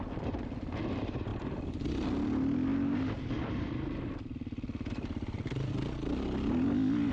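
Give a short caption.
Beta 390 enduro motorcycle's single-cylinder four-stroke engine being ridden, its pitch rising and falling with the throttle.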